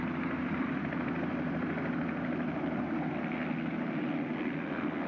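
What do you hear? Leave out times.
Outboard motor running at a steady pitch.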